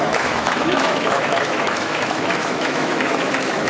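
Audience applauding steadily, with crowd voices mixed in.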